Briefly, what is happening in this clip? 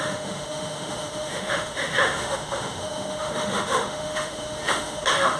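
Kitchen knife cutting a sheet of bread dough into strips, its blade tapping and scraping the worktop in short, irregular clicks. A faint steady hum runs underneath.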